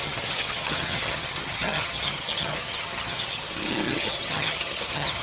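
American bison giving one short, low grunt about three and a half seconds in, with small birds chirping throughout and a few scattered knocks.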